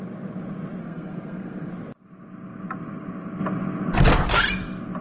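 A steady low background hum. After a cut about two seconds in, crickets chirp in a steady high rhythm of about three chirps a second, and a brief loud door sound breaks in about four seconds in.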